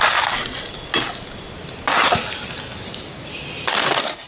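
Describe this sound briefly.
Aluminium foil crinkling and crackling in short irregular spurts as foil-wrapped roasted sweet potatoes are handled with gloved hands.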